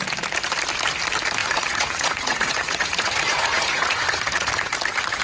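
Large crowd applauding with dense, steady clapping. The last held brass chord of the wind band dies away just as the clapping begins.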